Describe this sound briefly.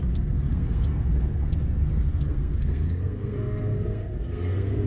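50cc scooter engine running on the move, its pitch rising and falling several times as it accelerates and eases off.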